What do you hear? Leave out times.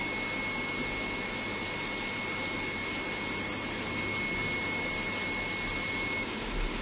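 Steady hum and hiss of aquarium equipment, air pump and filter running with bubbling aeration.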